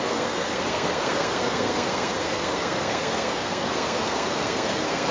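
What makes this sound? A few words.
stream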